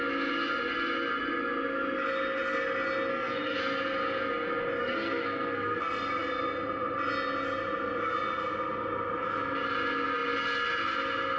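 Bossed kettle gongs struck with a mallet every second or two. Their ringing overlaps into a sustained chord of several steady pitches.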